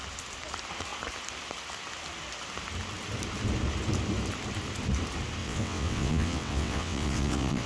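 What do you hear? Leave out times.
Heavy rain falling steadily in a thunderstorm, with low rumbles of thunder.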